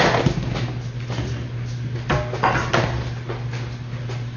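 Small plastic game pieces of a Pigs on Trampoline board game clicking and clattering against the plastic board: one sharp click just after the start, then a few lighter clicks.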